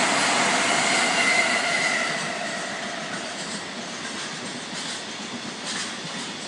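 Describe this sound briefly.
Container freight train hauled by an electric locomotive rolling past.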